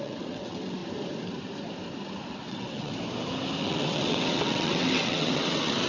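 Outdoor road traffic noise, a steady hiss that swells about halfway through as a vehicle passes.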